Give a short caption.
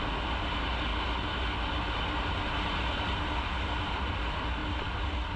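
Motorcycle running on the road: steady engine and road noise with a heavy low rumble.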